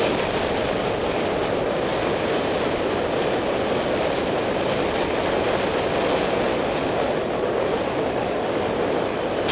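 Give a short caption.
Steady wind rush from the airflow over a paraglider harness camera's microphone in flight.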